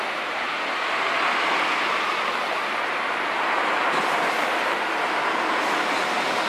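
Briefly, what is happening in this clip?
Low-floor city tram approaching on its tracks and passing close by, over a steady hiss of traffic on wet roads.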